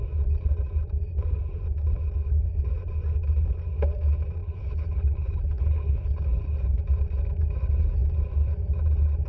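A steady low rumble, with a short click about three and a half seconds in.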